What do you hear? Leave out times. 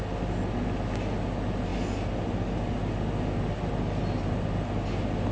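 Inside the carriage of a Queensland Rail electric multiple unit running along the line: a steady low rumble and hum from the motors and wheels on the rails.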